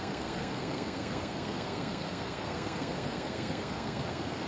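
River rapids and white water rushing steadily, an even, unbroken wash of moving water.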